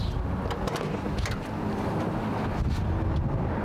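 Car door unlatched and swung open, with a sharp click about one and a half seconds in, over a steady low rumble.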